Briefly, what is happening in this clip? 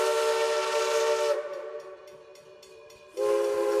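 Steam locomotive No. 98, a 4-4-0, blowing its chime whistle, a chord of several notes, in a series of long blasts with brief breaks.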